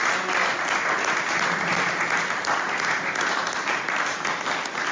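Small audience applauding, a steady patter of many hands clapping.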